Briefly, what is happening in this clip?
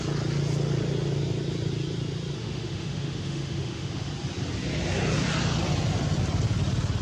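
Motor vehicles running on a nearby road: a steady engine hum.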